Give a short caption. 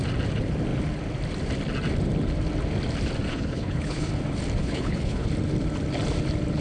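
Water rushing and splashing along the hull of a Mumm 36 racing sailboat heeled under sail, with wind buffeting the microphone.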